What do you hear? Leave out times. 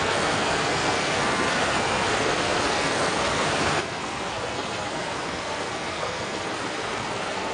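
Steady rush of flowing river water.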